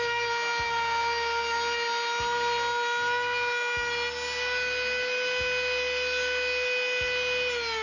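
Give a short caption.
Table-mounted electric router switched on.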